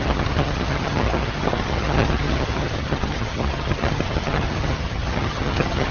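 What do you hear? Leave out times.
Steady hiss and crackle of an old film soundtrack.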